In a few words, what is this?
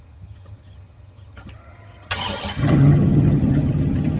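car engine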